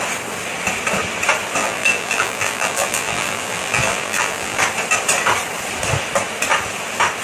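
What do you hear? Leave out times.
Metal spatula scraping and clinking against a frying pan in irregular strokes as food is stir-fried, over a faint steady hiss.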